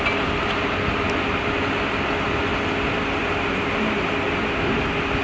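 Fire service turntable ladder truck's diesel engine running steadily, a constant mechanical hum with a few low steady tones, as it powers the raised ladder.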